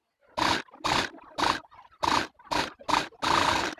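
Cotton fabric rustling as it is handled and smoothed close to the microphone, in about seven short, irregular bursts starting about half a second in.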